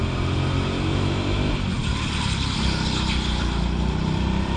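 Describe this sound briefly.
Go-kart engine heard from onboard, its revs rising along the straights and dropping into the corners, over and over.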